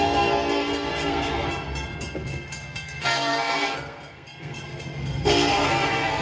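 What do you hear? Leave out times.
Nathan K5LLA five-chime locomotive horn sounding a series of long blasts and one short blast, each a loud sustained chord. A low locomotive rumble lies under the first blasts.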